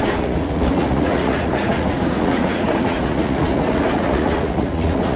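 Freight train tank wagons rolling past close by: a steady, loud rumble of steel wheels on the rails, with irregular clicks as the wheels pass over the rail joints.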